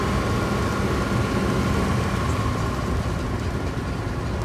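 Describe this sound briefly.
1947 Hudson pickup running at about 40 to 45 mph, heard from inside the cab: a steady engine and drivetrain drone with road and wind noise.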